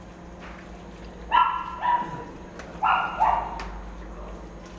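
A dog barking in short, high-pitched yaps, two quick pairs of them, about one and a half seconds in and again about three seconds in.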